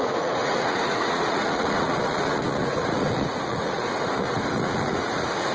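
Amtrak Amfleet passenger coaches rushing past close by at speed: a loud, steady roar of wheels on rail and moving air. It eases a little in the second half as the end of the train nears.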